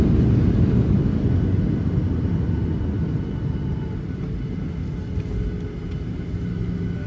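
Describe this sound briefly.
Boeing 737-800 landing rollout heard from inside the cabin.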